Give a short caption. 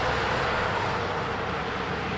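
Road traffic on a multi-lane street: cars passing one after another, the noise swelling and fading with each group that goes by.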